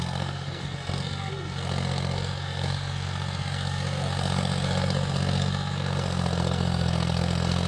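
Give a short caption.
John Deere 5045 D tractor's three-cylinder diesel engine running steadily while pulling a cultivator through wet ground.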